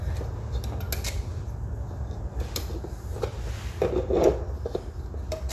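Rubber bands being stretched onto the plastic pegs of a rubber-band loom: scattered light clicks and snaps of bands, fingers and hook against the plastic, with one louder rustle about three and a half seconds in, over a steady low hum.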